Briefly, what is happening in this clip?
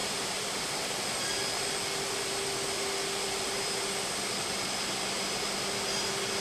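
A Freedom Machine Tool Patriot 5x9 CNC router running, its spindle cutting a sheet panel: a steady whine over a rush of air.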